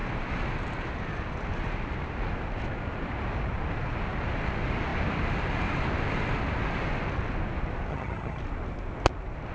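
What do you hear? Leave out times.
Steady rush of wind and motor noise on a camcorder carried aboard a radio-controlled model airplane in flight.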